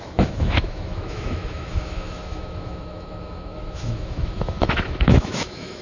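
Low rumbling handling and movement noise with a few short knocks, the loudest a sharp knock about five seconds in.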